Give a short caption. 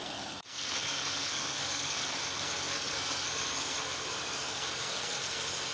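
Tractor-driven mustard threshing machine running: a steady, loud mechanical din of the spinning drum and belts over the tractor engine's low hum.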